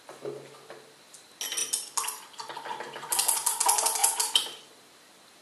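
Paintbrushes, tins and jars clinking and rattling as they are handled, a few soft knocks at first, then a busy clatter of hard clicks for about three seconds that stops suddenly.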